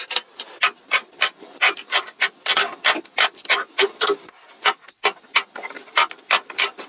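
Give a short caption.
Makeup palettes and compacts clicking and tapping against a clear acrylic organizer as they are set into its slots.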